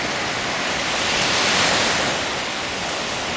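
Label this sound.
sea waves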